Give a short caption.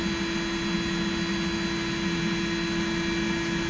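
Electric blower feeding air to a pan forge, running with a steady hum.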